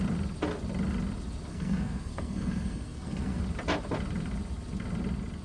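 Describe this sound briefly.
Sailboat's engine running steadily under way, with a regular throbbing and several sharp metallic clanks from the deck gear as the anchor is weighed.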